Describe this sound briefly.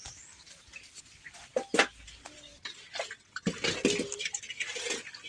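Footsteps in flip-flops and the knocking of metal pots being carried and set down.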